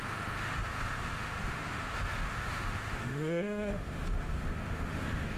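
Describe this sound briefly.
Fishing boat's engine running steadily under way, with rushing wind and water noise.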